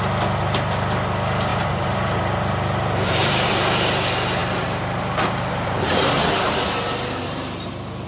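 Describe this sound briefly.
Kohler 16.5 OHV small engine on a stripped-down riding mower running steadily just after starting.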